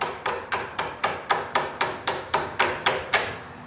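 Hammer tapping a pin through the hole in a golf cart's spindle bolt: quick, even taps at about four a second that stop a little over three seconds in.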